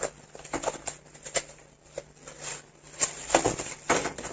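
Cardboard packaging being handled and opened: scattered short rustles, scrapes and knocks as the box and its cardboard insert are pulled apart, busiest near the end.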